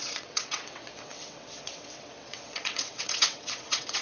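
Small paper sachet rustling and crinkling in the hands as it is opened and shaken out, in scattered small crackles that grow busier in the last second and a half.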